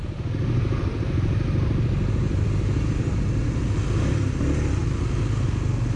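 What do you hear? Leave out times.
Honda CB150X single-cylinder engine running steadily as the motorcycle is ridden along.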